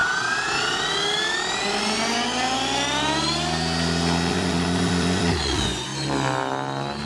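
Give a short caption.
Align T-Rex 600E electric RC helicopter spooling up.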